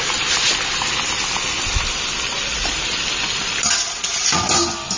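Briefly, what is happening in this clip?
Steady bubbling hiss of a pan of water at a full boil.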